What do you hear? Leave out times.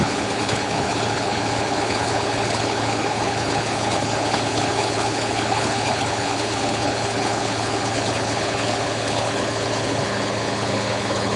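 Diesel engine of a concrete boom pump truck running steadily during a pour.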